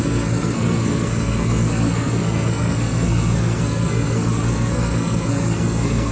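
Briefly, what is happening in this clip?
Steady low machine hum with an even hiss: the drone of an aquarium hall's tank equipment.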